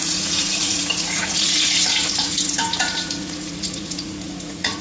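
Hot cooking oil sizzling in a wok as pieces of fried fermented lais fish (pekasam) are lifted out with a metal spatula into a wire-mesh strainer. Light metal clinks of spatula on wok and strainer sound around the middle, with a sharp click near the end, and the sizzle dies down as the fish come out.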